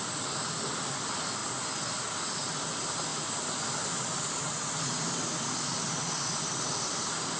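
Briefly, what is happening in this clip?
Summer cicada chorus: a constant, even high-pitched hiss with no breaks.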